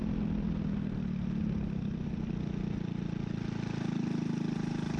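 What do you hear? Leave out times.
Briggs & Stratton LO206 single-cylinder four-stroke kart engine heard onboard at speed. Its pitch rises and falls between about 3,300 and 4,300 rpm as the kart accelerates out of corners and lifts for the next.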